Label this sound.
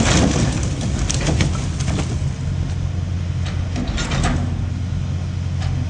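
tipping trailer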